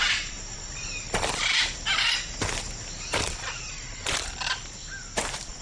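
Camera shutter clicking repeatedly, about nine short clicks irregularly spaced half a second to a second apart, with a low thump right at the start.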